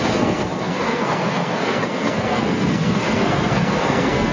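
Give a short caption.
Train moving through the station, its wheels clacking over rail joints and pointwork.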